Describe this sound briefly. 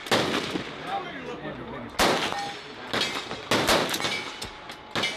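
AR-15 rifle fired in single shots.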